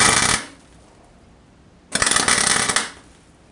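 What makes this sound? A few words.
MIG welder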